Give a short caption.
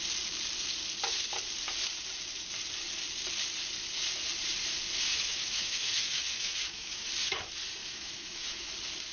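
Spaghetti sizzling in a hot frying pan as it is tossed and stirred with wooden chopsticks: a steady frying hiss, with a few sharp clicks of the chopsticks against the pan.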